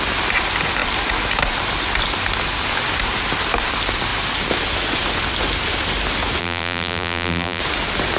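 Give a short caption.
Steady rain falling.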